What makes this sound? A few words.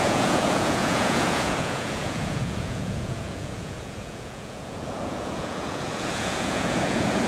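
ocean waves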